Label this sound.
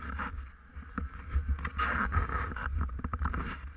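microphone buffeting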